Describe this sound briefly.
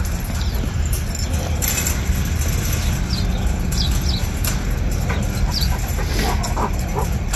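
Labrador retriever puppies whining and yipping in short, high calls scattered throughout, over a steady low rumble.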